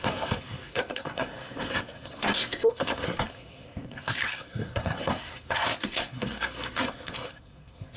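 Paper sheets and craft tools handled on a cutting mat: a run of clicks, knocks and clatters as pages, a cutting mat and a metal ruler are moved and set down, the loudest clatter about two seconds in. The sound stops suddenly near the end.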